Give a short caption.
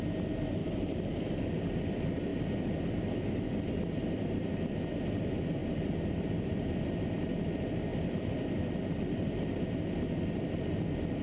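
Helicopter in steady cruising flight heard from inside the cockpit: engine and rotor running at an even, loud level, with a faint steady whine over the low rumble.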